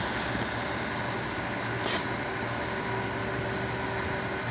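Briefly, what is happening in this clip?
Steady drone of heavy diesel machinery at work on the site.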